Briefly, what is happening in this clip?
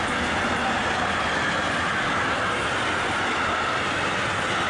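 Electric-hauled intermodal freight train, pocket wagons loaded with semi-trailers, passing close by: a loud steady rumble and rattle of steel wheels on the rails.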